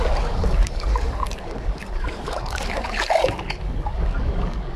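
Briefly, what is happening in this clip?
Choppy lake water splashing and lapping close to the microphone, with many small splashy clicks, over a low rumble of wind on the microphone.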